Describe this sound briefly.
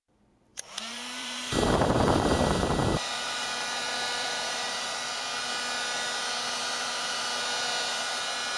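Electric heat gun switched on with a click, its motor spinning up in pitch to a steady whine over the rush of hot air. A few knocks of handling come before it starts.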